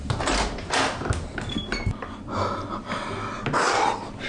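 A few light knocks and thuds, then a closet door being opened, with a short swishing noise near the end.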